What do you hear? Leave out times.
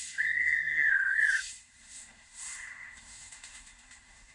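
A person whistling long single notes to call a flock of pigeons.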